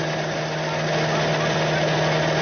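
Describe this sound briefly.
Daedong DSC48 combine harvester's diesel engine running with a steady hum while it discharges threshed grain into sacks.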